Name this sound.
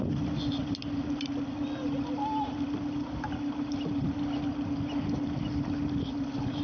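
boat motor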